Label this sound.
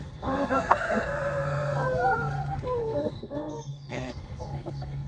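rooster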